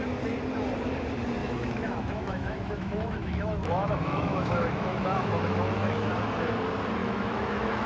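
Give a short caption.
A pack of street stock race cars lapping a dirt speedway oval: a steady, loud din of many engines under throttle.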